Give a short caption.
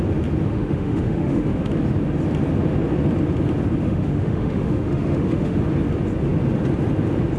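Cabin noise inside an Airbus A320 on final approach: a steady, deep rumble of the engines and rushing airflow, unchanging throughout.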